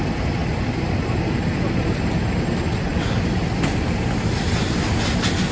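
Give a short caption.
Steady, loud rushing noise of a fire hose stream played onto a fully burning car, with the fire engine's pump running low underneath.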